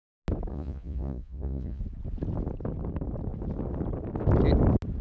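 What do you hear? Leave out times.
Wind buffeting the microphone over choppy sea water around a low layout boat.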